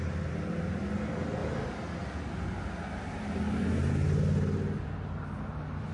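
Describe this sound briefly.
Street traffic: motor vehicles passing on a city street.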